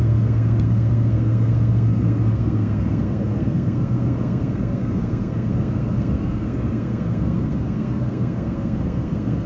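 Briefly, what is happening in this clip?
Vehicle driving on a gravel and dirt road, heard from inside the cabin: a steady low engine drone with road and tyre noise.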